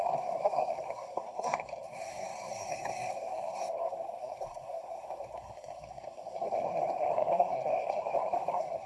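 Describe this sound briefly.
Scuba regulator breathing heard underwater: a short hiss on each inhale.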